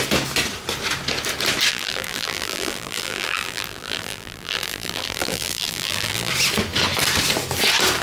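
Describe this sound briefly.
Blind-box packaging being handled and opened by hand.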